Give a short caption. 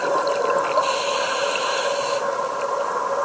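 Scuba diver breathing through a regulator underwater.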